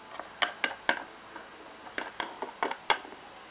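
Irregular light clicks and taps of small plastic toy figures and furniture being handled, about ten in all, over a steady hiss.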